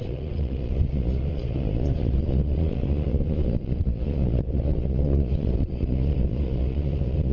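Honda PCX125 scooter idling with a steady low rumble, mixed with wind noise on the helmet-mounted microphone.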